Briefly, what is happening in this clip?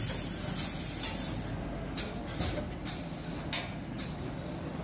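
Automatic sock boarding and pressing machine running: a steady mechanical hum with repeated sharp clacks from its pneumatic grippers and cylinders, and a few short hisses.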